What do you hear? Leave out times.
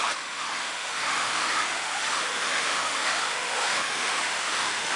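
Bissell 3-in-1 stick vacuum running steadily.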